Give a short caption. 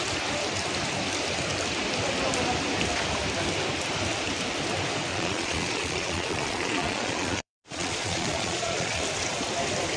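Steady rush of rainwater and runoff, with no single event standing out.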